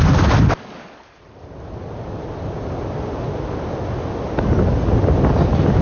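Strong wind buffeting the microphone with a deep rumble, cutting off abruptly about half a second in. A faint, steady rushing noise then fades in and grows slowly louder.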